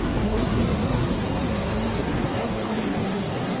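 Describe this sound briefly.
Sea surf washing and breaking over a rocky shore, a steady rushing hiss, with wind rumbling on the microphone.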